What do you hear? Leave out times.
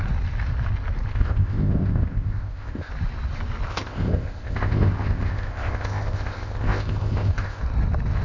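Mountain bike riding over a rough dirt-and-rock trail, with wind buffeting the camera's microphone as a steady low rumble. Many short knocks and rattles from the tyres and bike come over the rough ground.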